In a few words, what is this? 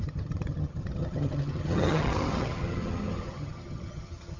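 car engine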